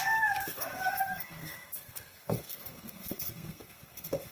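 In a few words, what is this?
rooster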